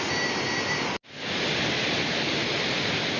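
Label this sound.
sheep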